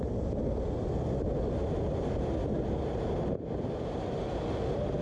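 Ground firework fountain spewing a tall column of sparks, a loud, steady, dense rushing sound, with a brief dip about three seconds in.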